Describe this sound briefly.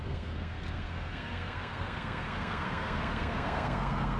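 A van driving past on a street.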